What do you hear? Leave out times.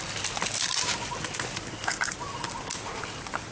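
Sharp, irregular plastic clicks and crackles as the caps and seals of plastic cooking-oil bottles are twisted and peeled open by hand.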